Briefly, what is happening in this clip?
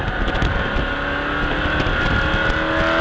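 Race truck's engine at racing speed, heard from inside the cockpit: it climbs in pitch again and again and falls back each time the throttle comes off.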